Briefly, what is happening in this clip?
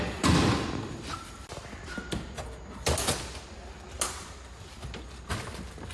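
A series of knocks and thuds from racing bucket seats being handled and set down in a stripped car interior.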